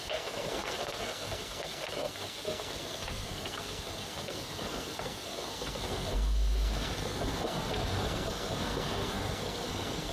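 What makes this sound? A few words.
rain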